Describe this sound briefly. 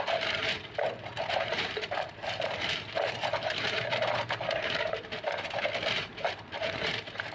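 Bamboo fortune sticks rattling in their cylinder as it is shaken to make one stick fall out.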